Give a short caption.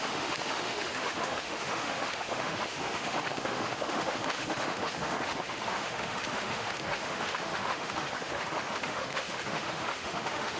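Natural hot spring water boiling up and splashing among stones: a steady spattering, rushing noise.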